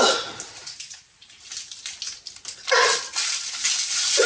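A few short wordless vocal sounds, each falling in pitch: a brief one at the start, a sharper one about three seconds in, and a longer curving one near the end.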